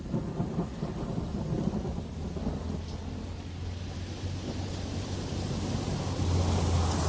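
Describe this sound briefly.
Rain and thunder.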